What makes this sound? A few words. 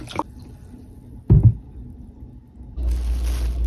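liquid pouring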